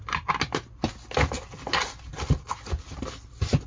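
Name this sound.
bit kit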